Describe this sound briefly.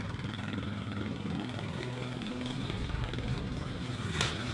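Walk-behind lawn mower engine running steadily while mowing, its pitch wavering slightly.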